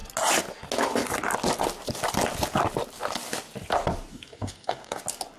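Plastic wrapping torn and crinkled open on a box of hockey trading cards: an irregular run of sharp crackles and rips.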